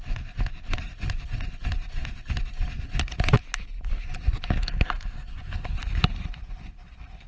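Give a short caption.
Handling noise from a hand-held action camera, with rubbing and knocking on its housing, mixed with crunching footsteps on snow as it is carried.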